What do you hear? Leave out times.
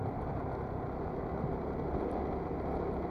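Ride on a scooter: steady wind rush over the mic, mixed with the scooter's engine and road noise. It stays at a constant loudness, with small rises and falls in the low rumble.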